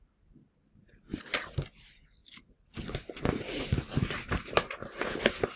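Paper pages of a picture book rustling and crinkling as they are handled and turned. It starts with scattered crackles about a second in and grows into busy rustling over the last three seconds.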